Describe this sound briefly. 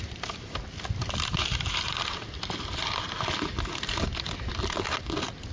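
Clear plastic shrink wrap crinkling and tearing as it is cut and pulled off a coil of radiant-heating tubing, with many small clicks and rustles.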